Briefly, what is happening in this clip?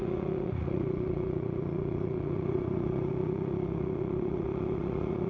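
Motorcycle engine running at a steady cruising speed while being ridden, its note holding a constant pitch.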